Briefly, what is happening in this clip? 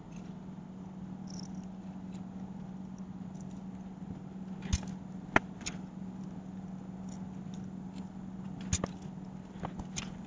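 Light scattered clicks and taps of desoldering work on a cassette deck's solenoid circuit board with a soldering iron and desoldering braid, over a steady low hum.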